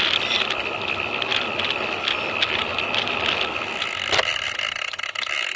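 A bicycle's rear freehub ratchet buzzing steadily as the bike coasts, with tyre hiss on wet tarmac, heard close up from a camera mounted on the bike. The sound drops away sharply near the end.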